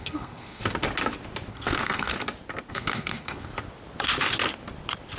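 Clicks and scraping in short bursts, roughly once a second, as the metal needles of a Neva-2 hand knitting machine are moved in the needle bed and the stitches are worked off with a latch tool.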